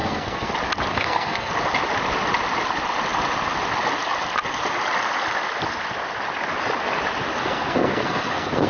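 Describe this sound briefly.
Water rushing and lapping along a sailboat's hull as it sails, with wind buffeting the microphone.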